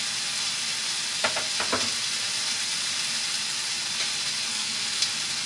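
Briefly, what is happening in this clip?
Sliced red onions sizzling steadily in hot coconut oil in a pan as they heat through, with a few sharp pops of spitting oil.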